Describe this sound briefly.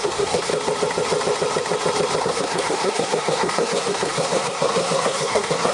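Homemade air compressor running steadily: a single-cylinder piston compressor driven through a set of pulleys by a 500 W electric motor, pumping with a rapid, even chugging while it charges the air tank.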